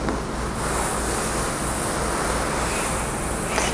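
Fingernails scratching a coarse woven upholstery fabric pillow cover: a few separate scratches, then a steady scratchy hiss from about a second in until just before the end.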